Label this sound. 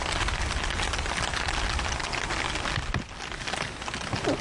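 frog, nylon bag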